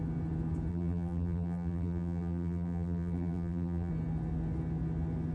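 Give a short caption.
Airbus A320 jet engines and rushing air heard inside the passenger cabin during the climb after takeoff: a loud, steady drone with a strong low hum and fainter steady tones above it.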